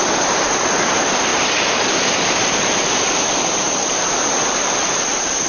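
Steady rushing ambience, like wind or distant surf, with a thin, high, steady tone held above it.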